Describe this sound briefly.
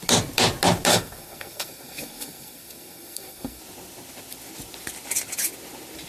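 A few knocks.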